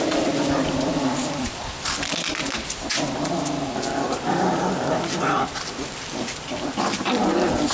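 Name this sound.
dog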